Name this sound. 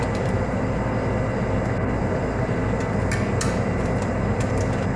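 cooking pot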